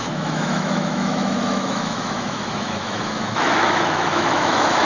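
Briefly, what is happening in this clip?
Road traffic passing on a busy avenue.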